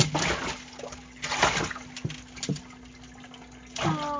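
Water splashing and sloshing in a glass aquarium as a young American alligator thrashes with a mouse in its jaws, in irregular bursts with sharp slaps. Near the end a short pitched vocal sound rises slightly.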